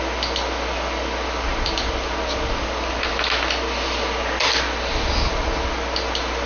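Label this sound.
mouse clicks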